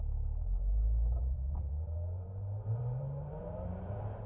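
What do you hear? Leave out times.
2003 Porsche Boxster S's 3.2-litre flat-six exhaust, heard from a microphone beside the tailpipe, pulling hard with the revs climbing steadily.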